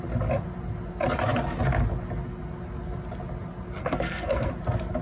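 Pink plastic wig stand rings clicking and rattling against each other as they are fitted together by hand, in two short bursts, about a second in and about four seconds in.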